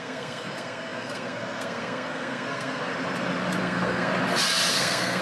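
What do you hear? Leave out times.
A freight train's cars rolling past at track speed, wheels rumbling on the rails.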